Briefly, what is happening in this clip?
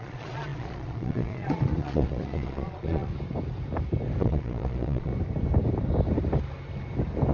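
Wind buffeting the microphone in gusts over the rush and splash of choppy water along a small sailboat's hull as it sails.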